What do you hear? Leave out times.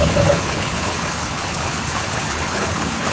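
Steady rain hissing.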